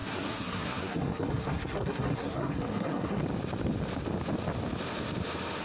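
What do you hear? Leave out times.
Cyclone-force wind rushing and buffeting the microphone.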